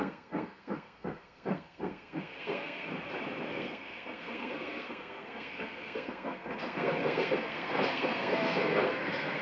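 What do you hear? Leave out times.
Steam tank locomotive hissing steadily.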